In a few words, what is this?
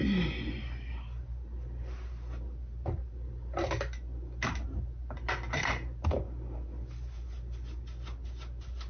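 hairbrush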